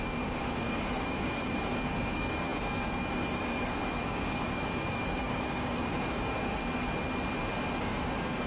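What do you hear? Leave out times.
Steady flight-deck noise of a Boeing 737-700 taxiing in with its jet engines at idle: an even rush with two faint, steady high whines.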